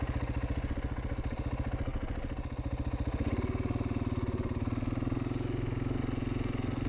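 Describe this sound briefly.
Motorcycle engine running steadily at low speed.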